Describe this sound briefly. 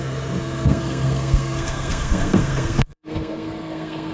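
Small outboard motor running at a steady idle hum, with a few knocks and splashes from the boats being handled.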